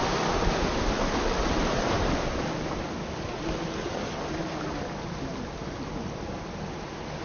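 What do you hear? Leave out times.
Small waves washing onto a cobble beach: a steady surf wash that swells and eases.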